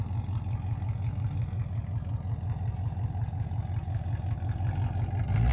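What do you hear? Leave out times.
Land Rover Discovery 2's engine running at low revs as the truck crawls over rocks.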